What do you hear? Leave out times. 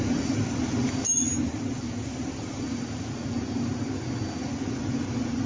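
Steady, loud drone of running ship's machinery, with a strong low hum that holds level throughout.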